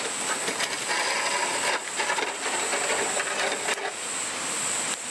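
Metal clatter and scraping as a wire grill grate is lifted off a burning log-candle stove, with a few short knocks and some brief metallic ringing. A steady rush of a nearby stream runs underneath.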